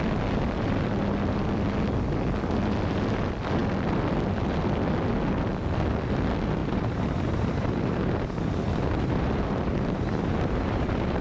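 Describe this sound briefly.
Quadcopter drone's motors and propellers running steadily, a constant hum with a low tone that shifts slightly in pitch now and then, mixed with wind rushing over the microphone.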